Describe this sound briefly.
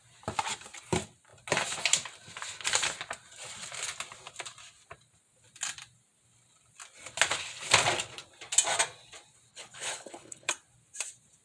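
Kitchen handling noises: cardboard food packaging rustling and crinkling, and a dark pan of breaded shrimp and sweet potato fries being handled with clatters and clicks, in irregular bursts with short pauses.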